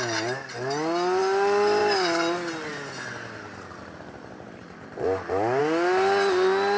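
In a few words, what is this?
brush cutter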